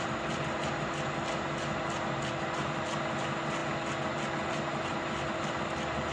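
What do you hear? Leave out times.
Okuma lathe turning a long steel shaft under power feed: a steady machine hum with constant tones from the spindle drive and gearbox, over a fine, even crackle of the tool cutting and chips breaking off.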